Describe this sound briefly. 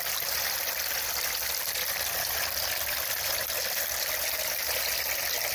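Water falling in thin sheets from the stacked trays of a tiered cascade fountain, splashing steadily into a round basin below.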